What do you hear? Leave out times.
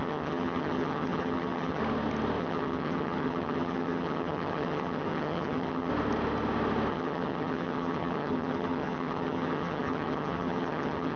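Cessna 150's Continental O-200 four-cylinder engine and propeller droning steadily in level cruise flight.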